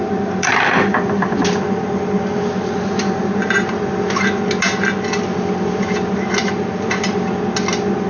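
Clicks and light metal knocks from fingers handling the sheet-metal cover of a Honeywell motorised valve head on copper pipes. There is a loud knock about half a second in and a sharp click about four and a half seconds in, over a steady low hum.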